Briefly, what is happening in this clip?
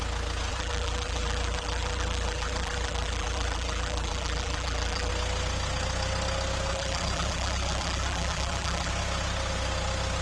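Fendt tractor's diesel engine running steadily.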